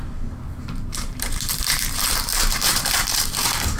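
Trading cards being handled, with a dense run of crinkling and rustling starting about a second in.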